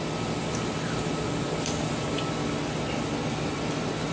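A steady low background hum, with a few faint clicks of wooden chopsticks and eating about two seconds in.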